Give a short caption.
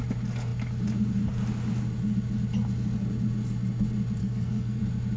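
A steady low hum runs throughout, with a few faint taps and rustles of trading cards being handled and set on small wooden easel stands.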